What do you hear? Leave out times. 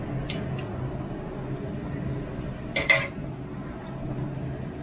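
Metal ladle and spatula clinking against a large metal wok as glass noodle salad is mixed.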